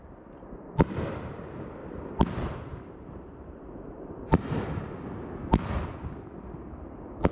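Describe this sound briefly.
A 500-gram, ten-shot consumer firework cake (Dominator Mammoth Peony) firing its 2-inch shells one after another.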